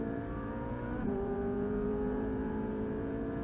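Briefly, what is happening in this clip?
Ferrari 458 Italia's 4.5-litre V8 at full throttle, heard from inside the cabin, its pitch rising steadily through the gears.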